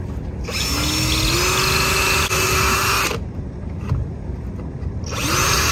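Cordless drill drilling pilot holes into wood. A run of about two and a half seconds whose whine steps up in pitch partway through, then a second run starting near the end.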